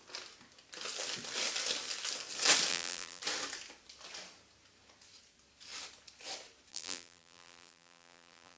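Bandage packaging crinkling and rustling as a bandage roll is unwrapped and handled: a dense stretch of crinkling in the first half, then a few short separate rustles.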